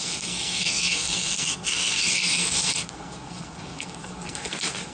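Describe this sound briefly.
Paper crackling and rustling in irregular bursts as the white protective backing sheet is peeled off an adhesive sand-art board.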